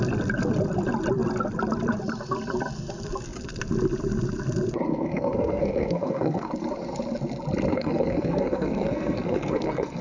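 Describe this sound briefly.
Underwater recording of a scuba dive.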